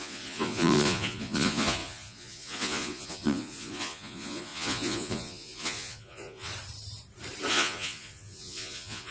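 Close-up mouth-eating noises: chewing and lip smacking right at a phone's microphone, in irregular bursts, with a loud jolt about a second in.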